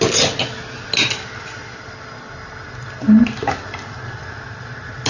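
A white soup spoon clinking and scraping against a glass bowl in a few short, separate clicks as pineapple pieces are scooped out.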